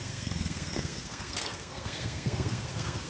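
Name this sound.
motorcycle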